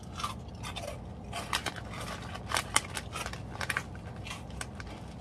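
Crunchy spicy chicken-flavoured snack being bitten and chewed close to the mouth: a run of sharp, irregular crunches, loudest and thickest about one and a half to four seconds in.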